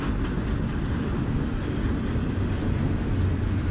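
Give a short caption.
A double-stack intermodal freight train's container-laden well cars rolling past close by: a loud, steady rumble of steel wheels on the rails.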